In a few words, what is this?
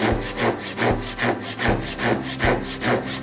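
hand saw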